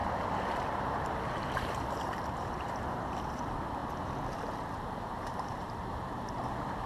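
Steady rush of flowing river water, with faint light splashes from a hooked fish thrashing at the surface.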